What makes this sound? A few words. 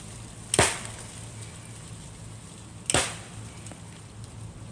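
axe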